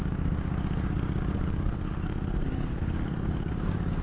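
Kawasaki VN800 V-twin motorcycle engine running steadily while riding.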